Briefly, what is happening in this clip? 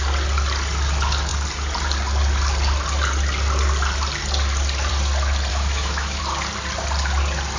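Hot spring water falling in many streams from a notched wooden frame down a wooden wall into a tiled bath: a steady, dense splashing like heavy rain. A steady low hum runs underneath.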